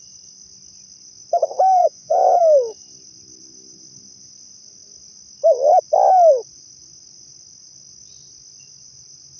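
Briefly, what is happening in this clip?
Spotted dove (tekukur) cooing.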